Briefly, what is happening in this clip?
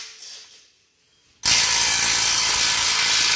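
Powered ratchet spinning the pivot bolt of a tubular front lower control arm into the chassis, in two bursts.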